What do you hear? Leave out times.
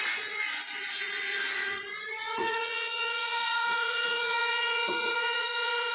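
Dremel rotary tool with a cutoff wheel running at high speed with a steady whine, its pitch sagging several times as the wheel bites into the steering-wheel rim and recovering as it lifts off, with a gritty cutting rasp during the heavier cuts. The cracks in the vintage steering wheel are being cut wider so they can be filled with epoxy.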